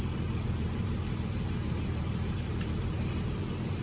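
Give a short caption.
Box truck being driven, heard from inside the cab: a steady low drone of engine and road noise.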